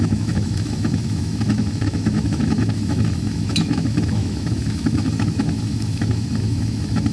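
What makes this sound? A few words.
water heater burner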